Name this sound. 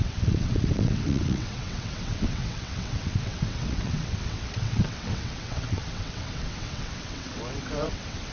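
background noise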